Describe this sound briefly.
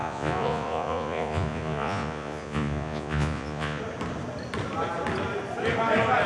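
Basketball bouncing on a hardwood court as players dribble, in short irregular strokes, with the voices of players and spectators calling out at times.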